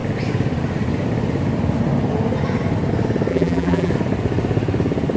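Steady low rumble of a small engine running at an even pace.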